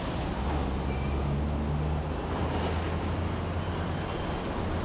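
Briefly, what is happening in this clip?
Heavy road traffic rumbling steadily.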